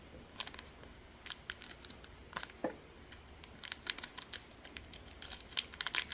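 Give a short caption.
A foil Pokémon promo pack crinkling in the hands and being cut open with scissors: irregular crackles and snips.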